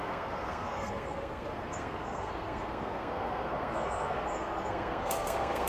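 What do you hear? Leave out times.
Small birds chirping now and then, high and brief, over a steady rushing outdoor background noise.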